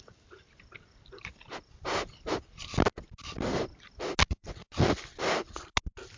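A bear cub sniffing and snuffling right at a trail camera's microphone: loud breathy sniffs repeat about every half second from about two seconds in, after fainter ones. Three sharp knocks as it bumps the camera housing.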